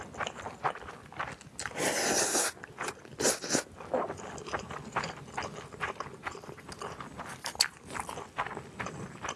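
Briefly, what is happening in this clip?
Close-miked mukbang eating of spicy stir-fried instant noodles: the noodles are slurped up from chopsticks.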